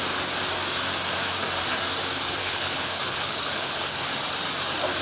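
Seasoned jerk chicken sizzling on a grill: a steady hiss with a few faint pops, over a low steady hum.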